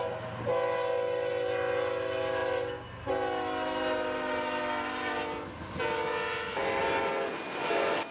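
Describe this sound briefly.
Diesel locomotive air horns sounding one after another, each a long chord of several notes held steady, changing abruptly several times as different passing trains follow each other. Wheels clatter over the rail joints in between.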